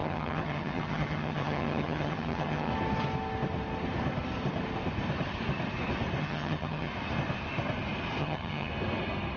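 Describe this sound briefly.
Diesel locomotive passing at speed.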